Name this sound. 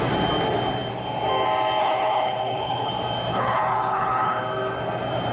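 model train horn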